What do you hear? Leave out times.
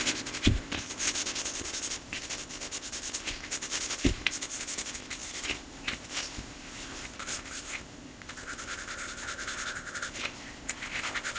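Pencil scratching across paper in short runs of sketching and shading strokes, with brief pauses between them. A few light knocks stand out.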